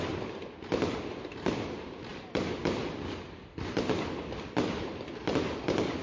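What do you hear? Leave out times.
Fireworks display.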